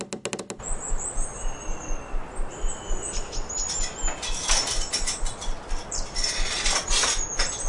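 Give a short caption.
Birds chirping.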